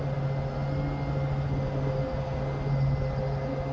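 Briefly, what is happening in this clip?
Pneumatic random orbital sander running on a car bonnet, sanding down the clear coat.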